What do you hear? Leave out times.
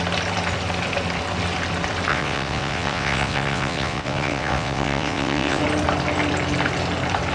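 Braised chicken wings frying in hot oil in a wok, a steady dense sizzle and crackle of bubbling oil as the skins brown and crisp over low heat.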